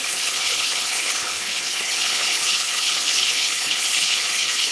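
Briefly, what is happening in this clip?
Food frying in a pan on the stove, a steady sizzle.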